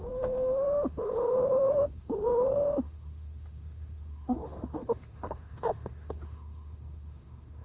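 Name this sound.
chicken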